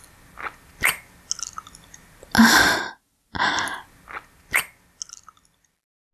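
Close-miked kissing sounds: a few sharp, wet lip smacks, with two soft breathy sighs about two and a half and three and a half seconds in.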